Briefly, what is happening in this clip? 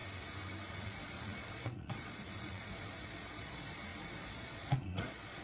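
Compressed air hissing steadily from an air hose chuck into the valve stem of a 5-ton military truck combat wheel whose Schrader valve core is out, blowing air in to pop the rim's lip loose.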